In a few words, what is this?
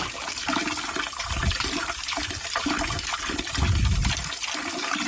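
water tap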